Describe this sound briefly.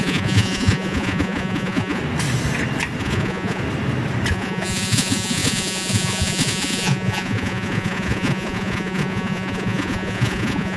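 Pocket tissue production line running: a steady, dense mechanical clatter of folding, conveying and packing machinery. Short hisses cut in now and then.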